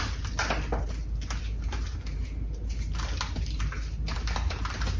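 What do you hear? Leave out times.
Soft, irregular scratching and rustling of a small hand tool combing through a ficus ginseng's root ball, loosening soil from the roots, with a few sharper ticks.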